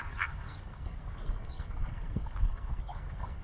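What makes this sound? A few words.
duck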